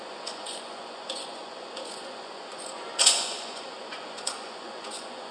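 Hand ratchet clicking in short, irregular spells as the bolts holding a concrete pump's piston cup are run down, with a louder metallic clank about three seconds in, over a steady hiss.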